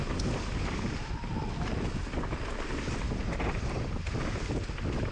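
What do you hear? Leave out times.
Wind buffeting the microphone on a fast mountain bike descent, over the rumble of knobby tyres on dirt and leaves and the bike rattling over bumps.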